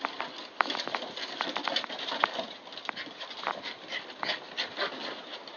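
Puppies' claws and paws clicking irregularly on wooden deck boards as they scamper and wrestle.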